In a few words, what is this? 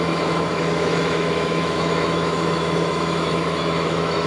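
machine drone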